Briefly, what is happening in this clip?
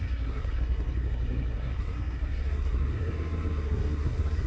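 KTM 1290 Super Adventure R's V-twin engine running steadily at low road speed.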